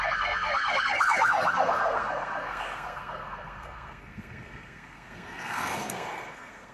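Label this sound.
police siren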